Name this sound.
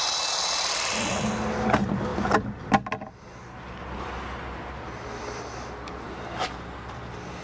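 power tool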